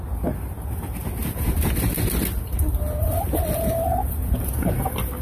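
Chicken vocalising: a drawn-out, slightly rising two-part call about three seconds in, with scattered clucks, and a brief louder scuffle about two seconds in.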